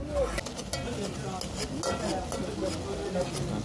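Metal spoon stirring in an aluminium saucepan of tomato sauce cooking on the stove, knocking against the pot about four times, over a sizzle from the pan.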